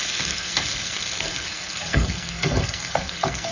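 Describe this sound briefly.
Tomato and garlic purée sizzling and spattering in a very hot frying pan over fried onions, stirred with a wooden spatula.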